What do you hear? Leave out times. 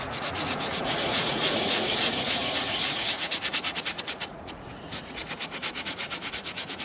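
Hand sanding a gel coat repair on a fiberglass boat.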